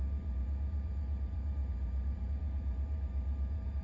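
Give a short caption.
EMD SD40-2 diesel-electric locomotive's 16-cylinder two-stroke 645 diesel running steadily, heard inside the cab.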